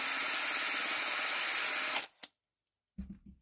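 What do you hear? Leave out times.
Power drill spinning a sandpaper-wrapped rod inside a small stainless steel sleeve, sanding its bore clean of glue.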